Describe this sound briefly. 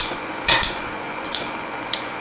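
Kitchen scissors snipping leftover stir-fried pork and carrots on a plate.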